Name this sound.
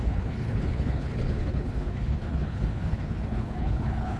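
traffic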